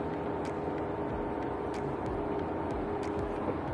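Ford Bronco crawling along a rocky off-road trail: a steady engine and drivetrain drone, with a few short sharp knocks and clicks scattered through it.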